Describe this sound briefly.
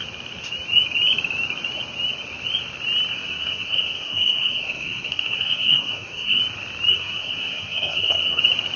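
Night chorus of many frogs: short, high-pitched calls overlapping in a continuous din.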